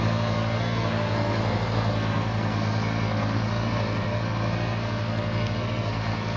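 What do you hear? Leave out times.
Diesel tractor engines running steadily under heavy load while pulling harrows through ploughed soil.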